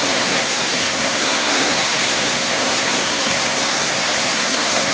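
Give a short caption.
Steady rush of falling water from a waterfall pouring over a rock tunnel's mouth and water running down the tunnel's walls and floor, loud and unbroken.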